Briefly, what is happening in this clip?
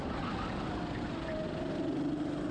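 Go-kart engine running at speed, heard from on board the kart, its note rising and falling over and over as the revs climb and drop.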